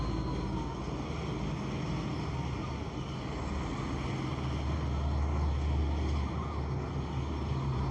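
Road traffic going by: heavy trucks and motorbikes. A deep diesel engine rumble builds about halfway through as a container truck passes, and a second large truck's low engine hum is loudest near the end.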